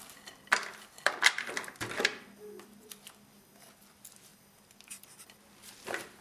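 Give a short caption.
Food-handling noise: honey-coated fried dough pieces for chak-chak being dropped and pressed by gloved hands into a metal cake ring lined with clear plastic film. It comes as irregular rustles and clicks.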